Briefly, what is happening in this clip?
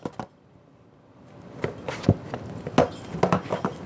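Skateboard clacking and knocking on a concrete floor, its wooden deck and wheels striking the ground in a run of sharp hits.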